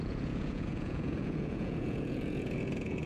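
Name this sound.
scooter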